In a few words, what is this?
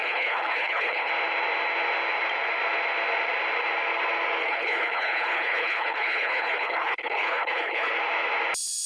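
thickness planer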